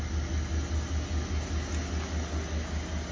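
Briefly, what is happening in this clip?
Diesel locomotive of an approaching freight train.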